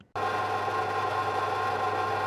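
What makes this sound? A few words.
saw, drill press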